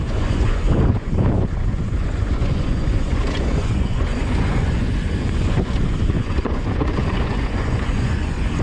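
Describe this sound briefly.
Wind rushing over the camera's microphone, with the tyres running on a dirt trail and frequent short knocks and rattles from a Yeti SB150 mountain bike descending at speed.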